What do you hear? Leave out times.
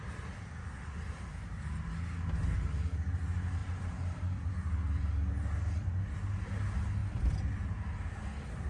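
Inside a car cruising on a highway.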